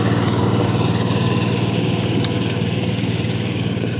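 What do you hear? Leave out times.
A passing engine.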